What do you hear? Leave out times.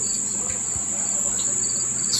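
Insects chirping in a steady chorus.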